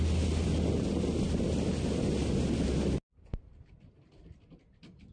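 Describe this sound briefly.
A boat under way: loud wind and water rush with a steady low engine hum.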